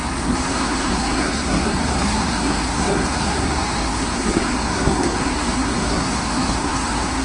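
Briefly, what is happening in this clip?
100 W CO2 laser cutter running a cutting job: a steady whir of machine noise with a low hum.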